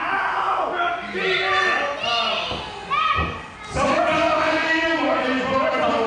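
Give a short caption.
Several excited voices shouting over one another.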